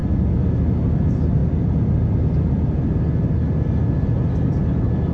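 Airbus A320-200 jet engines and rushing air heard inside the passenger cabin as the airliner climbs out after take-off: a loud, steady rumble, heaviest in the low range, with a faint high steady whine on top.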